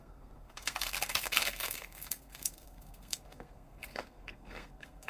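A bite of tomato ciabatta with a crisp crust being chewed: a dense run of crackling crunches about half a second in, then sparser crunches as the chewing goes on.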